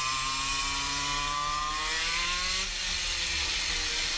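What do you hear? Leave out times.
TM KZ10B 125 cc two-stroke shifter-kart engine heard from the driver's seat at racing speed, its revs repeatedly climbing and dropping as the kart accelerates and slows through the corners, with gear changes.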